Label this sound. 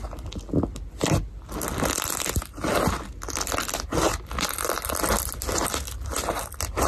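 slime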